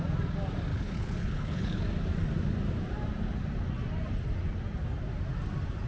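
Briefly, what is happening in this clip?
City street traffic.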